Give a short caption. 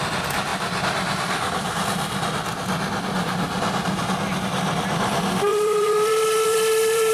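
N&W 475, an M-class 4-8-0 steam locomotive, running toward and past with a freight train: a steady rush of exhaust and running gear that grows slowly louder.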